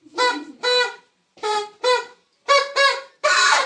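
A small reed horn or toy horn blown in short toots, about seven in quick succession, all on much the same note, ending in a longer, breathier blast.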